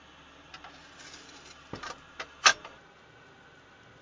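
A few light clicks and knocks of hands working at a small wood stove, with one sharper metallic clink about two seconds in, over a faint steady background.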